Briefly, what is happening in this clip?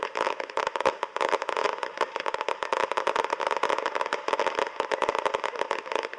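Fireworks crackling.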